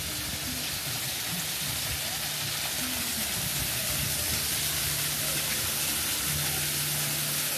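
Steady rushing noise with indistinct voices mixed through it.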